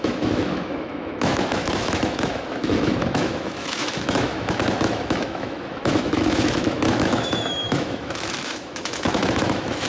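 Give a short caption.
Fireworks and firecrackers going off continuously, many sharp bangs and crackles overlapping with no pause.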